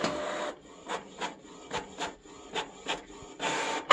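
Canon inkjet printer printing a page: a whirr as it starts, then a run of short, regular mechanical strokes about three a second, and another whirr near the end as the printed page feeds out onto the tray.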